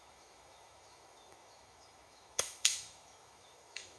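A catapult (slingshot) shot: two sharp cracks a quarter second apart as the band snaps forward and the steel ball bearing strikes a tree, then a fainter knock just over a second later as the ball bounces off into another tree.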